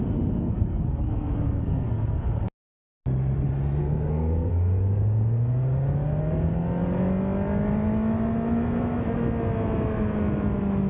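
Kawasaki Z900's inline-four engine on its stock exhaust while riding, with wind rushing over the microphone. After a brief dropout in the audio about two and a half seconds in, the engine's pitch rises steadily as the bike accelerates, levels off, and falls away near the end.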